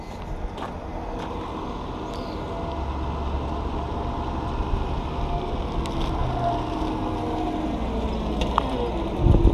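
Diesel engine of a wheel loader with pallet forks, growing louder as the machine drives closer and loudest as it passes right alongside near the end.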